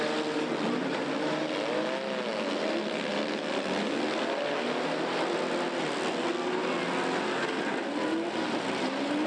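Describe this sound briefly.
Many demolition-derby cars' engines running and revving together, their pitches rising and falling and overlapping as the cars accelerate and ram one another.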